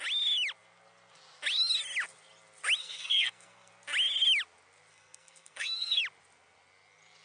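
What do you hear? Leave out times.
Newly hatched white stork chick calling.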